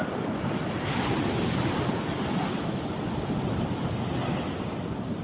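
Surf breaking and washing along a sandy shore, a steady rushing with wind blowing on the microphone. A brief high chirp sounds right at the start.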